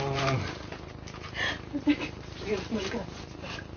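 Human voices making non-word sounds: a held hum at one steady pitch for about half a second, then a few short vocal sounds, with brief rustling and scuffling noises in between.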